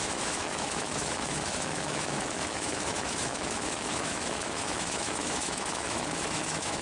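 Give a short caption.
Thunderstorm rain falling steadily, an even hiss of rain on the ground and surroundings.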